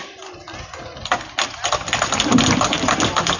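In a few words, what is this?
applause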